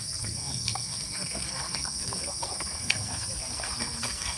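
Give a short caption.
Small splashes and trickling of water in the shallows, over a steady high insect chorus.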